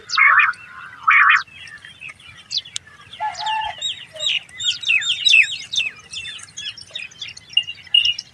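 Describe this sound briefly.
Birds chirping and calling: many short, sharp chirps.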